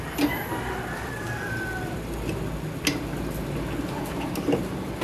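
Scattered sharp metallic clicks and taps of a socket wrench being worked on an engine-mount bolt in a car's engine bay, over a low steady hum.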